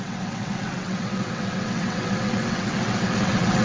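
1999 Ford Mustang idling steadily, a low even engine hum.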